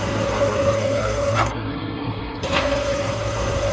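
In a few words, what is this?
toy dump truck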